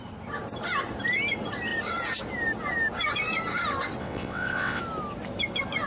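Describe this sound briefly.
Songbirds chirping and whistling: several quick chirps and trills.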